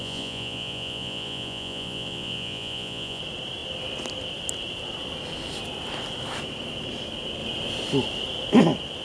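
A steady, faint high-pitched whine runs under the quiet woods. Near the end a person makes two short vocal sounds, the second louder and bending in pitch.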